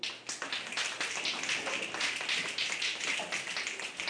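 Audience applauding, breaking out suddenly a moment in after a brief lull.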